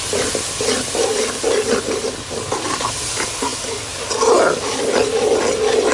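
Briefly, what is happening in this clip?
Onion-tomato masala sizzling in hot oil in a wok as ground spices are tipped in and stirred with a steel ladle, the ladle scraping and knocking against the pan.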